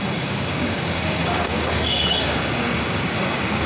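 Background noise of a crowded hall, a steady low hum with faint murmur of voices, broken by two sharp clicks close together about halfway through.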